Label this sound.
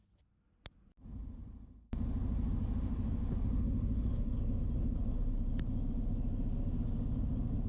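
truck engine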